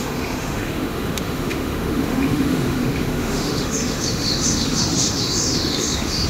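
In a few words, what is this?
bird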